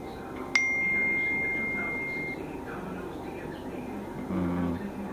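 A single sharp ding: a struck, bell-like high tone that rings out clearly and fades over about two seconds. A brief low thump follows near the end.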